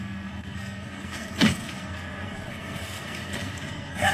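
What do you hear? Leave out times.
Low steady rumble of a car running.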